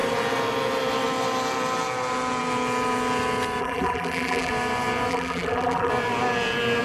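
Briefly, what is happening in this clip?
Several small outboard racing hydroplanes running flat out together, their high engine notes overlapping and holding steady with slight rises and falls in pitch.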